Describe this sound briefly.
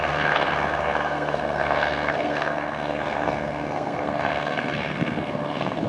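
Cessna 172M's four-cylinder Lycoming O-320 engine and propeller at climb power just after takeoff, a steady drone fading gradually as the plane climbs away.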